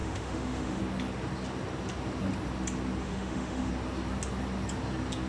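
Eating by hand: scattered soft clicks and squishes from chewing and from fingers mixing rice on a plate, over a steady low hum.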